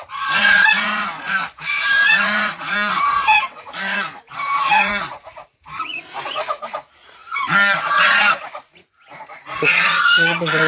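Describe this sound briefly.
A flock of domestic geese honking over and over, the calls often overlapping, with a couple of short lulls.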